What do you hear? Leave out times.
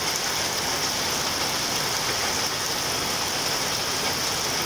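Heavy rain pouring steadily onto gravel and puddled ground, a dense, even hiss.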